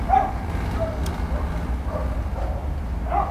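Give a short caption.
A dog yips faintly a few times.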